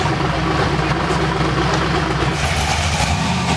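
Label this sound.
car engine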